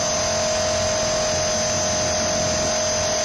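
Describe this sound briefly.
Blade 400 electric RC helicopter in flight.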